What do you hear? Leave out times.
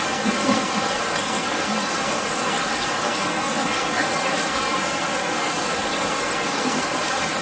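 Artificial rain falling steadily from above into a shallow pool of standing water, a continuous even hiss of drops splashing into water.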